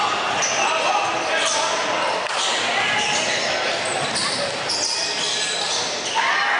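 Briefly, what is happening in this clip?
A basketball bouncing on a hardwood gym court, with indistinct voices of players and onlookers in a large gym.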